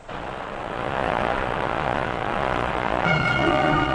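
A fire engine going by with a steady rushing noise. About three seconds in, its horn starts sounding as one steady, multi-note blast.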